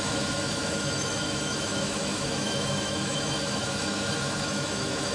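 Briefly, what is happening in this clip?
CNC milling machine cutting an insole blank, its spindle running with the dust extraction on: a constant rushing noise with several steady whining tones held over it.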